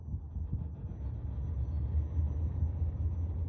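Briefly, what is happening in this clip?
Freight train of covered hopper cars rolling slowly past, with its diesel locomotive working at the head end: a steady low rumble.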